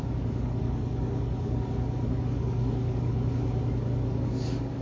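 Steady low electric hum of refrigerated vending machines running. Two brief hissy rustles come near the end.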